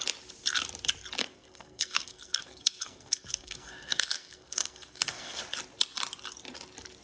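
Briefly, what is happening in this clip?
Close-miked eating: biting, chewing and wet mouth clicks and smacks in quick, irregular bursts throughout.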